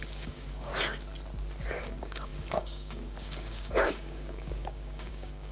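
Close-miked mouth sounds of someone eating a soft, cream-filled matcha snow-skin mochi (xuemeiniang): quiet soft chewing with about six short breathy puffs spread through.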